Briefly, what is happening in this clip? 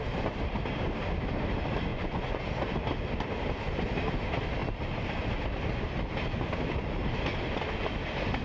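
A passenger train rolling along the track, heard from aboard: a steady rumble of wheels on rail with faint clicks over the joints.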